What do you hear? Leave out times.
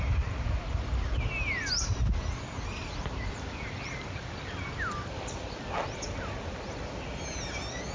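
Several birds calling in the trees: many short downward-sliding whistles and chirps, overlapping throughout.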